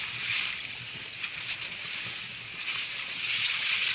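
Water sloshing and broken slush ice churning as a person in a flotation suit thrashes in a hole in rotten spring lake ice, growing louder near the end.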